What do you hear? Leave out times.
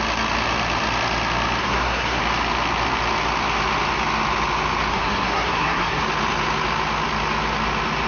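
Ford tractor diesel engines running steadily under load while ploughing: a Ford TW-15 first.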